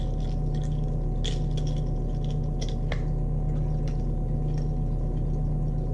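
Clear plastic lure case clicking and crinkling in the hands as a popper lure is handled and put into it, a few short sharp clicks spread over the first five seconds, over a steady low hum.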